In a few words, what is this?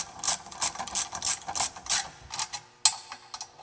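ratchet wrench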